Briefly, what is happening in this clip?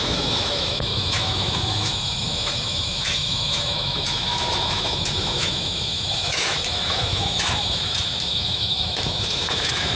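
Crickets chirping in a steady high trill, with a few soft knocks and rustles.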